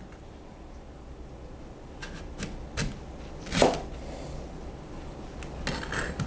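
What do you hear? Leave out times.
Broad-bladed kitchen knife cutting pears in half on a plastic cutting board: scattered soft knocks of the blade meeting the board and fruit being set down.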